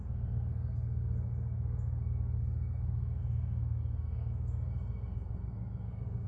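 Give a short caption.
A 2022 Fujitsu Halcyon DC inverter mini-split heat pump outdoor unit running in heat mode: a steady low hum of compressor and fan.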